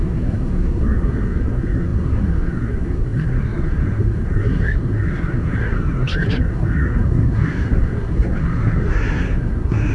Budle Cottages, Bamburgh, UK - inlet soundscape ...
inlet soundscape ... small patch of sand visited by various flocks before they disperse along the coast ... bird calls from ... jackdaw ... crow ... rook ... black-headed gull ... common gull ... curlew ... dunlin ... oystercatcher ... wren ... parabolic ... background noise ...